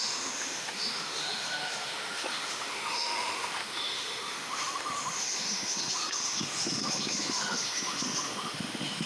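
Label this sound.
birds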